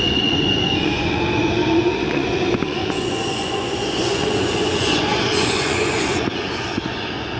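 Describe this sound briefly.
New York City subway R160B train pulling out of an underground station and picking up speed past the platform: a steady rumble of wheels on rail with high wheel squeal and a whine that rises in pitch as it accelerates.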